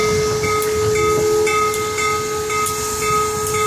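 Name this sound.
steam locomotive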